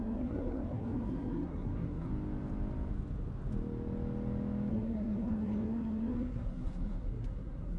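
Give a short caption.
Ford Fiesta ST Performance's 1.5-litre turbocharged three-cylinder engine at full throttle on a fast circuit lap. The revs climb hard and drop at each gear change, several times over.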